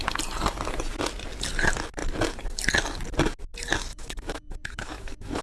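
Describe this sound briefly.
Close-miked crunching and chewing of soft, powdery shaved ice, many sharp crackly bites in quick succession, with a spoon scraping the ice from the bowl.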